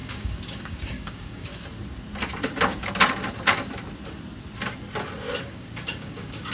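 Metal grill grates and an aluminium foil drip tray clinking and rattling as they are handled, in short irregular clicks that are busiest from about two to four seconds in.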